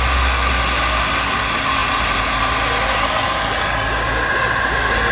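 Radio-controlled excavator and dump truck models running, their sound modules playing a steady diesel engine drone through small speakers, with a steady high whine over it.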